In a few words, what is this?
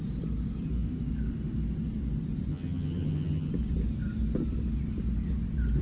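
insect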